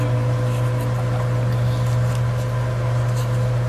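Steady low electrical hum of the room, with faint rustling and scratching as ribbon and a paper flag on a stick are handled; no clear scissor snip.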